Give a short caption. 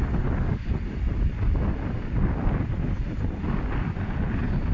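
Wind buffeting the microphone: a low rumbling rush that rises and falls in gusts.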